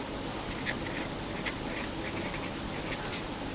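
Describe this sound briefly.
Pen writing a word on paper: faint short scratching strokes.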